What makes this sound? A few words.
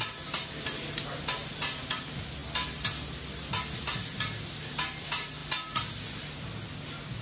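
spatula on griddle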